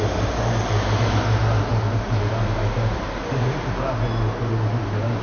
Funchal, Largo do Phelps - taxi stop
one of the taxi drivers has a tv installed in his cab. the muffled conversation you can hear comes from the tv show, low pass filtered by the body of the car. at some point the driver opens the door, the customer gets in and they take off.